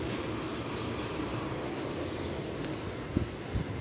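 Steady outdoor rush of wind and distant urban traffic, with a couple of brief low wind bumps on the phone's microphone near the end.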